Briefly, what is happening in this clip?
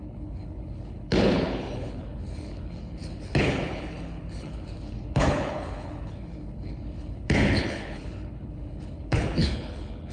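A sneakered foot landing on a rubber gym floor.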